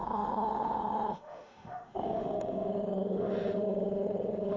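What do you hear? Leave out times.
A dog growling as a hand works at her muzzle.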